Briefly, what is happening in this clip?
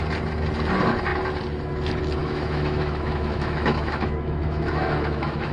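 Gyrotrac 500HF forestry mulcher on a CAT 289D3 compact track loader running and shredding thick brush, with crunching and splintering wood over the machine's steady drone.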